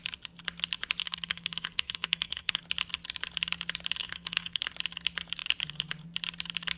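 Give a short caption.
Fast continuous typing on a Tofu60 mechanical keyboard with stock Cotton Candy switches, a polycarbonate plate and GMK keycaps, modded with o-rings, tape and a silicone dampener. It is a dense patter of key clacks, broken by a few short pauses.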